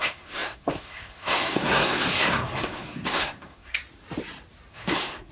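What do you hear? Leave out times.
A small handheld butane torch hisses faintly as it pops bubbles in fresh epoxy.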